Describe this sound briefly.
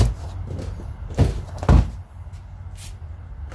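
Cardboard box holding a framing nailer being lifted and set down: three knocks against the workbench.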